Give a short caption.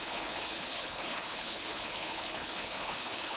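K class steam locomotive hissing steam as it moves through the station.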